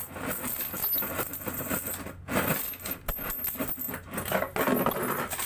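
Coins pouring out of a plastic barrel-shaped piggy bank into a clear jar of coins, making a dense metallic jingling clatter. It falters briefly twice, a little over two seconds in and again about a second later.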